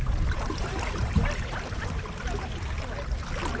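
Water rushing and sloshing along a small sailing dinghy's hull as it sails, with wind rumbling on the microphone. A single knock sounds about one and a half seconds in.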